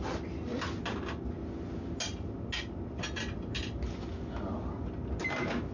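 A microwave oven is being loaded and started: sharp clicks and knocks of its door latch and the plate going in, then a short keypad beep near the end as it starts running.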